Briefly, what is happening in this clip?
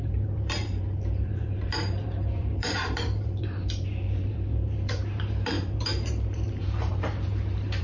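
Metal spoon and fork clinking and scraping against ceramic bowls as food is scooped up: a string of scattered clinks.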